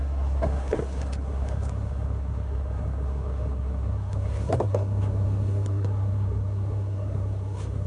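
A motor's steady low hum runs throughout, with a sharp click about half a second in and a few light knocks about four and a half seconds in from handling a sway-bar bushing.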